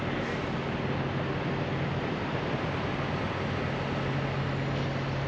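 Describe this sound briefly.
Steady, even hum of idling diesel semi trucks, a constant low drone with no change.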